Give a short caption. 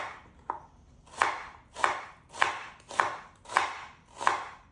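Knife chopping on a cutting board.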